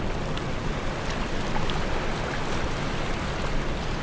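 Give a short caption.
Wind blowing on the microphone over choppy sea washing and breaking against coastal rocks: a steady rushing noise.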